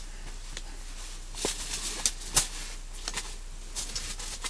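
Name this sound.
fishing tackle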